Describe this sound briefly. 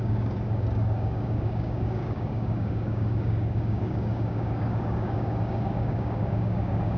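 A flock of sandhill cranes calling.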